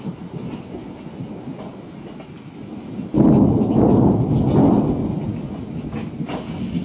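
Thunder: a sudden loud clap about three seconds in, rolling on as a deep rumble that fades away over the next few seconds.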